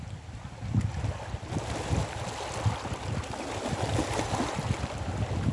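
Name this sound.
waves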